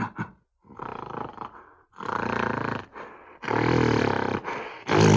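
Gorilla calls: a quick run of short grunts, then several long roars, the loudest near the end.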